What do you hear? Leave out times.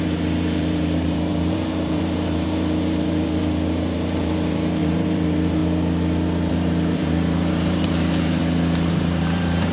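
Kubota BX23S subcompact tractor's three-cylinder diesel engine running steadily at one speed as the tractor drives and manoeuvres.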